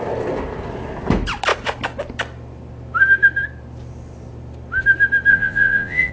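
A person whistling to call dogs: two warbling whistles on one high note, the second longer and stepping up at its end. They come after a quick run of sharp clicks.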